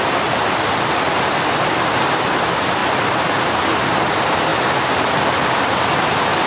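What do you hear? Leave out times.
Steady rain falling on garden plants, an even hiss with no thunder or single drips standing out.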